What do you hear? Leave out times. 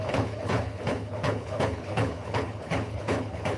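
Dene hand game drumming.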